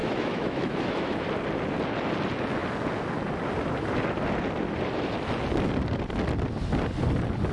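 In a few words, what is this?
wind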